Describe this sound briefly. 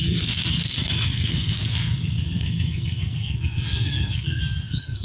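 Grass and a mesh net trap rustling and crackling as it is handled and pulled up out of the vegetation, over a low rumble.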